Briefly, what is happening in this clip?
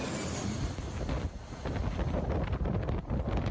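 Twin-engine jet airliner passing low overhead on landing approach.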